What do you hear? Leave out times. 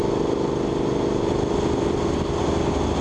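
Vehicle engine running steadily at road speed, with road and wind noise on the microphone.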